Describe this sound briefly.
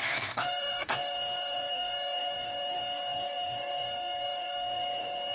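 Canon Selphy CP1200 dye-sublimation photo printer's mechanism running its power-on cycle.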